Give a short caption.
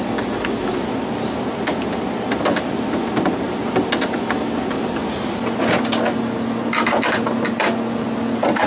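Plastic clicks and knocks from an HP Photosmart C5180 printer's outer casing as its side panel is fitted and snapped into place.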